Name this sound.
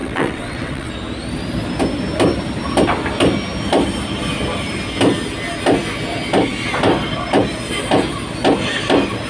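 hammer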